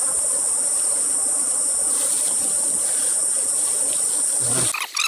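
Steady high-pitched chorus of insects that cuts off abruptly about four and a half seconds in, followed by a few quick chirps falling in pitch.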